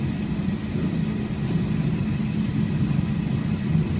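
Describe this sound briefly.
A steady low mechanical hum and rumble, growing slightly louder over the stretch.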